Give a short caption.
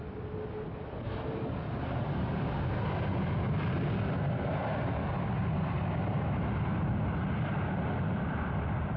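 Boeing 767 jet engines heard during landing and rollout.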